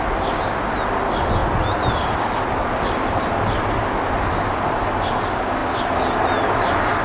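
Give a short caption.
Gull chicks peeping.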